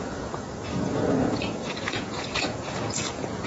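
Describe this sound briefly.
Close-miked eating of white bean stew and rice: a metal spoon clinking and scraping in the dish, and wet chewing with many small mouth clicks, in several spells of fuller chewing.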